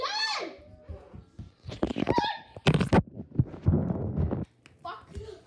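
A child's high voice calling out in short cries, with a sudden loud noise about two and a half seconds in.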